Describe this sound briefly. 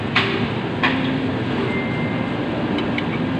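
Steady restaurant background noise, with several sharp clinks of utensils or dishes.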